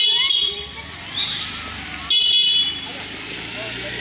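A vehicle horn honking: a blare that cuts off about half a second in, then a second short honk about two and a half seconds in. Faint squeals from the crowd of rhesus macaques come between the honks.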